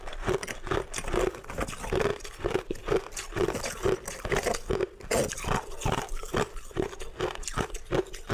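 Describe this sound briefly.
Crushed ice being bitten and chewed, close-miked: a continuous, rapid run of sharp crunches.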